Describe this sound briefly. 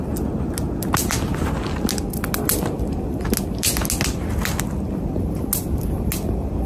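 Footsteps crunching through snow.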